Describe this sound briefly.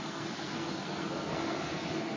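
Fire engines' engines and pumps running at the fireground in a steady drone, with faint held whining tones.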